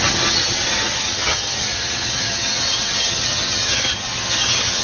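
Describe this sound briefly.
Air-powered 90-degree die grinder with a 24-grit sanding disc grinding the rough casting edge and handle part line of a cast iron skillet: a high hiss of disc on iron, with a whine that wavers as the load changes.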